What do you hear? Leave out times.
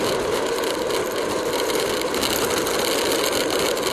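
Steady rush of wind on the microphone and tyre noise from a road bicycle racing at about 30 mph, with a fine rattle of small clicks throughout.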